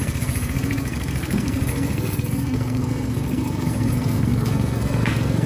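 A motorcycle engine running steadily, with people talking in the background.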